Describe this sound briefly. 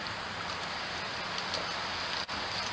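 Trail camera's own microphone at night: a steady hiss.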